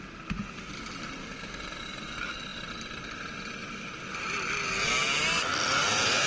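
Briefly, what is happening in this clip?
Moped engine running, its pitch climbing and falling with the throttle.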